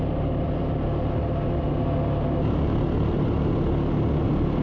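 ATV engine running steadily while riding under way.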